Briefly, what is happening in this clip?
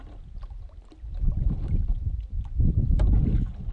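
Lake water splashing and rushing along the hull of a paddled canoe, heard close to the waterline, with wind rumbling on the microphone.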